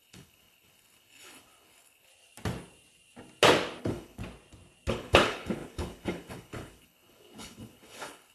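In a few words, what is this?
steel panel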